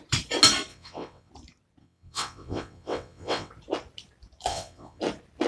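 A person biting and chewing food from a plate of shrimp fried rice: a loud crunchy bite about half a second in, a short pause, then steady chewing at about two to three chews a second.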